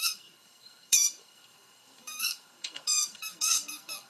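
Short, high-pitched squeaks, about seven of them, coming at irregular intervals.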